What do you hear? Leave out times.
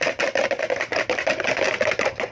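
Wire balloon whisk beaten rapidly around a bowl to whip a coffee mixture into froth: a fast, continuous clatter of the wires against the bowl.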